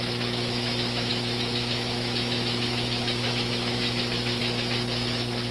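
Newsroom teletype machines clattering, a fast steady mechanical ticking over a low electrical hum.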